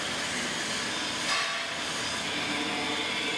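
KEENSAW GZK4240 double-column automatic metal-cutting bandsaw running, a steady harsh hiss of its blade working, briefly louder about a second in.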